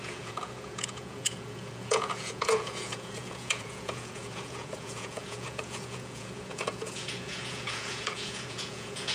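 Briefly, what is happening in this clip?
Scattered light clicks and rattles of insulated wire connectors and wires being handled and pushed onto terminals inside a sheet-metal switch box.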